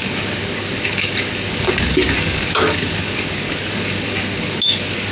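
Small steel parts and pliers clicking and tapping as they are handled on a metal bench vise, a few light ticks in the first half, then one sharp metallic clink that rings briefly, about four and a half seconds in, as a small steel piece is set down on the metal.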